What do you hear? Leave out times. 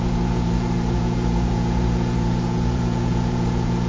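Microwave oven running on high, a steady low hum with a buzz.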